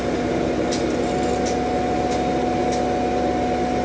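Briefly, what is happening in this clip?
Asphalt paver's engine and machinery running loudly and steadily while laying hot asphalt. It makes a constant drone with a steady, even whine, and a few faint clicks or ticks come through.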